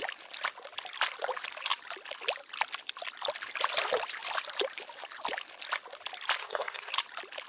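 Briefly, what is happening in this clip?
Water splashing and sloshing in a plastic kiddie pool as a puppy paddles through it, in quick, irregular little splashes.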